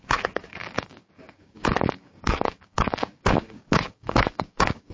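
A quick series of sharp knocks or bumps, about two a second, some in close doubles.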